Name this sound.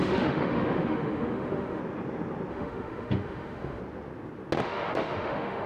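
fireworks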